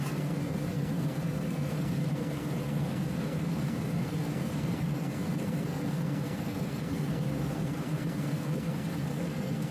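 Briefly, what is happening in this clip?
Chicken, pork and okra sizzling in a wok while a wok spatula stirs and scrapes them.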